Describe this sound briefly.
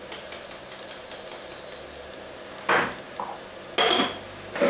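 Kitchen dishes and utensils clinking and knocking on a counter: about six separate clinks spread unevenly, some with a brief high ring.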